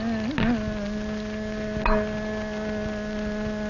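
A steady held drone of several tones sounding together, wavering slightly at first and then holding level, with two sharp clicks about half a second and two seconds in.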